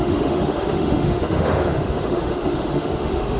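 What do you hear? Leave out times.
Caterpillar hydraulic excavator's diesel engine running steadily, with wind buffeting the microphone.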